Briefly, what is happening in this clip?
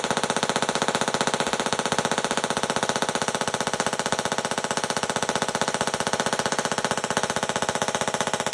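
Handheld mini Tesla coil sparking without a break, a loud, steady, rapid buzzing crackle of electrical discharge.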